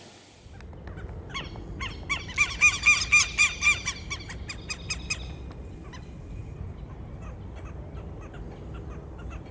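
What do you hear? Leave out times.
Southern lapwing calling.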